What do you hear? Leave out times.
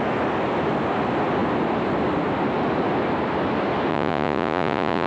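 Ocean surf breaking on a beach, a steady, even rush of noise with wind on the microphone.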